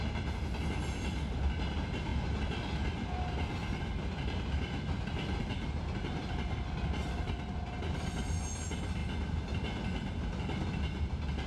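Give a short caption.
Freight train of empty gondola wagons and container flatcars rolling past, a rhythmic clatter of wheels over rail joints over a steady rumble.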